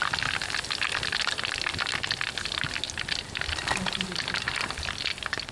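Hot cooking oil in a karahi sizzling with a dense, steady crackle as a batch of fried chicken pieces is lifted out on a wire spider strainer.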